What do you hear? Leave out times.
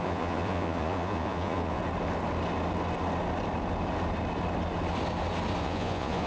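Steady low drone of heavy diesel machinery over a broad rushing wash of water and sand slurry pouring from a dredge discharge pipe.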